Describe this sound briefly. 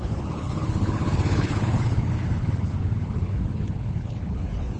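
Road traffic going by, cars and motorbikes.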